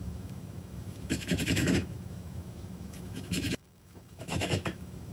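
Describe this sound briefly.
Kitchen knife slicing through a baked sticky rice cake with a crumbly red bean topping, crackling through the crumbs and scraping down onto a wooden cutting board.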